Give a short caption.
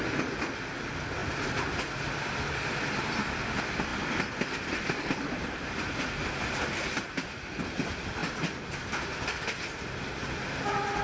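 Passenger train carriage running at speed, its wheels clattering irregularly over rail joints under a steady rumble.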